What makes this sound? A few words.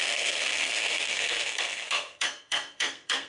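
angle grinder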